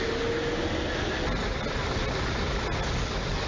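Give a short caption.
Steady highway traffic noise from passing vehicles.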